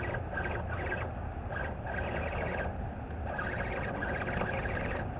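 Electric RC crawler's motor and drivetrain whining in short, irregular bursts as the throttle is blipped to climb over a log.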